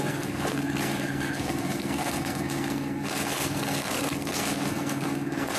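Plastic courier pouch being handled and torn open, crinkling in a few sharp rustles, the loudest about three seconds in and near the end, over a steady low hum.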